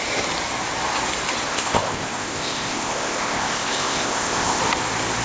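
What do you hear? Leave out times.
A steady rushing hiss, with a few faint light clicks.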